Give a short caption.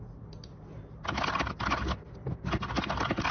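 Typing on a mechanical keyboard: rapid key clacks in three bursts.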